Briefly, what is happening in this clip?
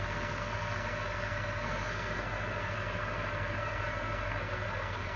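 Diesel engine of a New Holland farm tractor running steadily while it pulls a mobile center-pivot irrigation tower, growing gradually fainter as it moves off.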